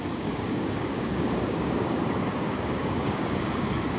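Sea surf: waves breaking and washing up the shore in a steady rush.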